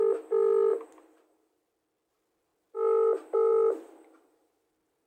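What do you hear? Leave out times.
Outgoing-call ringback tone played through a smartphone's loudspeaker.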